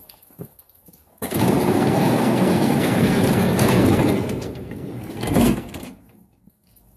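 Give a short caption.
Sectional garage door rolling shut.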